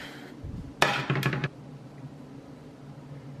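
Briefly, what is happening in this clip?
Metal pans clattering and knocking as a frying pan is pulled from a stack of pans in a cabinet.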